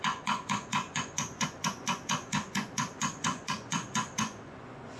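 Hammer tapping a shaft through the holes of a 1939 Ford transmission case, a steady run of about three metallic, ringing strikes a second. The strikes stop briefly about four and a half seconds in and start again near the end.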